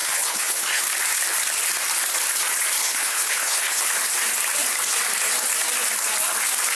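Steady applause, many hands clapping at once.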